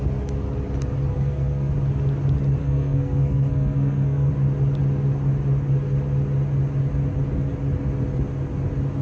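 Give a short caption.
Fireboat's diesel engines running with a steady low drone while the boat is underway.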